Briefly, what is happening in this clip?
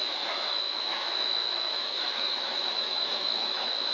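Snack-pellet production machinery running: a steady mechanical din of electric motors with a constant high-pitched whine.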